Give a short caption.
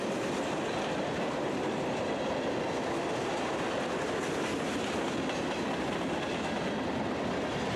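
Freight train cars (tank cars, a covered hopper and boxcars) rolling past: a steady, loud noise of steel wheels running on the rails.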